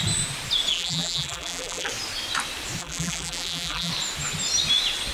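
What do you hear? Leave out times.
Several small songbirds chirping and twittering in overlapping high trills, with scattered soft low thumps and clicks underneath.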